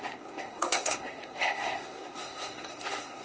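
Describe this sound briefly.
Metal ladle clinking and scraping against a stainless-steel pot of thick dalpithi stew, with several separate clinks.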